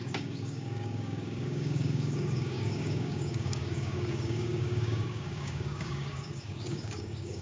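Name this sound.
traffic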